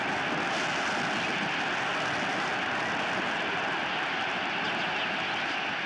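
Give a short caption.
Steady rushing outdoor background noise picked up by the nest camera's microphone, with a few faint high chirps.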